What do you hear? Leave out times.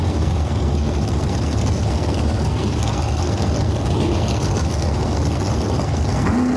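Two V8 drag-racing muscle cars idling loud and lumpy on the starting line.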